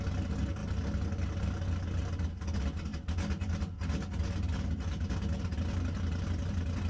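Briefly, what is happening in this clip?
Cammed Chevrolet Camaro's LS1 5.7-litre V8, fitted with an aftermarket camshaft, idling steadily through its exhaust, with no revving.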